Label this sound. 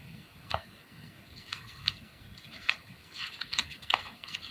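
paper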